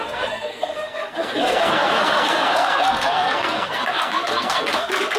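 Audience laughing, the laughter swelling about a second in, with a few claps near the end.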